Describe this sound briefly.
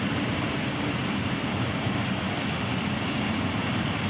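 Freight train of pear-shaped cement hopper wagons rolling past, a loud, steady noise of wheels on rails that goes on without a break.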